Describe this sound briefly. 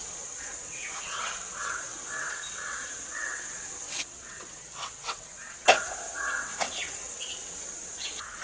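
Birds calling: chirps, short rising whistles and quick runs of repeated notes, with caws among them, over a steady high-pitched whine. Scattered sharp clicks of a curved iron knife cutting green bell peppers.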